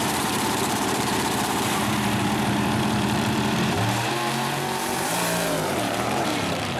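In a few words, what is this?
race car engine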